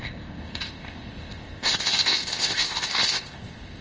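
A scratchy rustle of craft supplies being handled, lasting about a second and a half and starting a little before halfway through.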